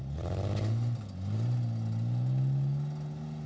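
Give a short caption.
Engine of a screw-propelled (auger) vehicle running as it drives.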